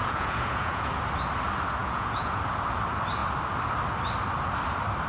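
Steady outdoor background noise in an open field, with a small bird repeating a short, high chirp about once a second.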